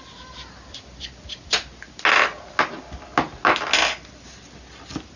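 Craft supplies being handled on a tabletop: scattered light clicks and taps of small hard objects, with two brief rustling swishes about two and three and a half seconds in.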